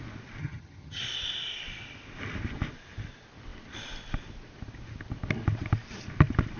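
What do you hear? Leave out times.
Camera handling and rustling through bankside grass: uneven scuffs and low thumps.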